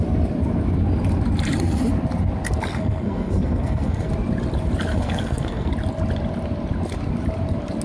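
Wind rumbling on the microphone over water sloshing and trickling around a submerged net fish trap as it is pulled up by its rope.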